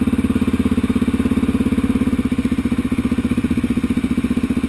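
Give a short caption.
Motorcycle engine heard from the rider's position. It runs steadily at cruising speed with wind rush.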